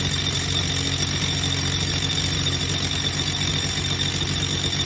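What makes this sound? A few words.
power drill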